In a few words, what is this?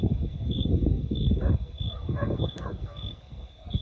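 cricket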